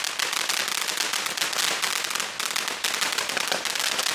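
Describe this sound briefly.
Barn Burner ground fountain firework spraying sparks, with dense crackling throughout.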